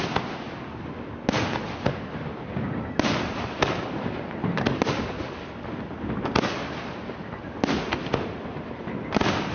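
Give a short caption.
Large professional fireworks display.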